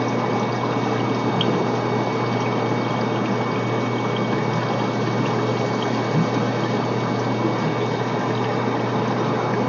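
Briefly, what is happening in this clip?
Steady trickling and bubbling of water in a goldfish fry tub, with a low steady hum underneath.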